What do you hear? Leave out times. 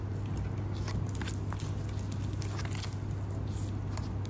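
Trading cards being handled and slid against one another: soft clicks and scrapes.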